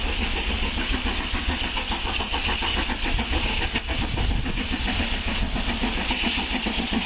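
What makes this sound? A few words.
steam train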